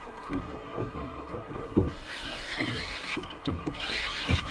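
Small waves slapping against the hull of a small boat in irregular low knocks, under a faint steady hum. A rustling hiss runs from about two to four and a half seconds in.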